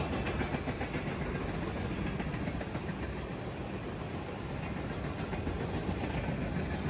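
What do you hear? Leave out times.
Freight cars of a mostly empty mixed manifest train rolling past: steady wheel-on-rail noise that swells and eases a little.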